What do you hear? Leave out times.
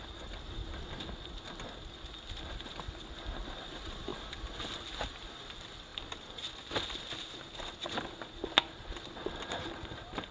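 Mountain bike ridden along a rough dirt trail: tyres rolling on the ground and the bike rattling and knocking over bumps, with a steady noisy rush beneath.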